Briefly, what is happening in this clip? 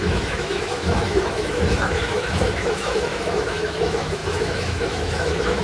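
Steady rush of running water, like a tap or pipe pouring into a tank, with a faint steady hum beneath it.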